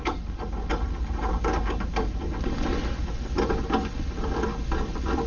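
Faucet diverter adapter being screwed by hand onto the threaded tip of a chrome faucet: a run of small, irregular clicks and ticks as the threads are turned hand tight.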